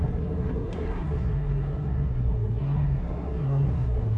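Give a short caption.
Mitsubishi Pajero's V6 engine pulling the vehicle along at low speed.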